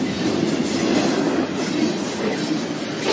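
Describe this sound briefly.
Double-stack container freight cars rolling steadily past at speed: a continuous rumble of steel wheels on rail, broken by scattered clicks and clatter.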